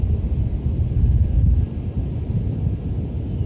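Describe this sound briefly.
Wind buffeting the microphone outdoors.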